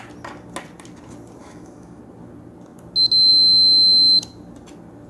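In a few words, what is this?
multimeter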